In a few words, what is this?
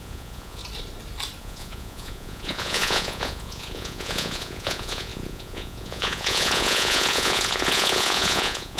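bag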